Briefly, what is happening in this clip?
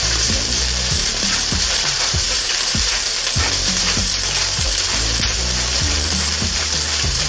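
Broccoli and beef stir-frying in oil in a nonstick pan: a steady sizzle.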